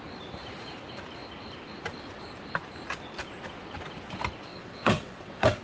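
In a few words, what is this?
wooden mallet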